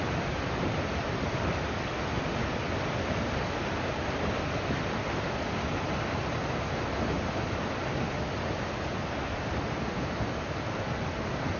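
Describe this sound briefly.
Steady rushing wind noise on the microphone of a camera riding on a moving vehicle, even throughout, with no engine note or voices standing out.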